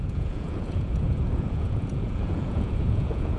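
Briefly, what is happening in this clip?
Wind buffeting the microphone of a camera riding along on a moving bicycle, a loud, deep rushing.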